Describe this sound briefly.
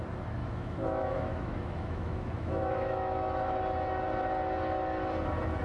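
Union Pacific freight locomotive's horn sounding a series of long blasts with a few short ones between, over the steady low rumble of the approaching diesel train.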